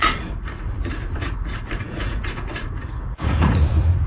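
Spark plug being refitted to a snowblower engine: a sharp metallic click, then a run of light ticks as the plug is threaded in by hand and a plug socket is set over it. A steady low hum comes in near the end.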